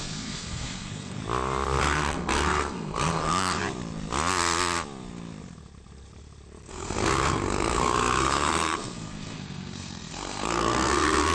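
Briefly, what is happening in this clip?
Bucci pit bike's single-cylinder engine heard onboard while ridden on a dirt track.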